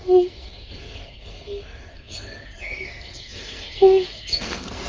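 Forest ambience: birds chirping over a steady hiss, with a few short low hums. Near the end comes a louder rushing burst with a brief rising tone.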